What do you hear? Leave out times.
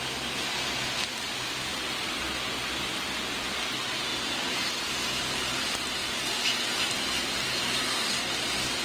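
Slices of pork sizzling steadily on the hot grill plate of an Imarflex 8-in-1 electric griller.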